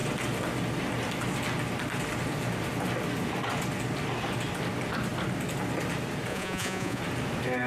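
Steady lecture-room noise, a ventilation hiss and hum, with a few faint scattered clicks.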